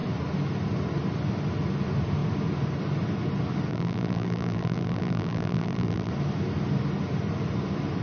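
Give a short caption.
Steady machinery hum with an even rushing hiss over it, unchanging throughout.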